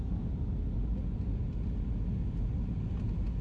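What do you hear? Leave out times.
Loud, steady low rumble of airliner cabin noise, jet engines and rushing air, heard from a window seat of an Airbus A320-family jet during its descent to land. A few faint clicks sound over it.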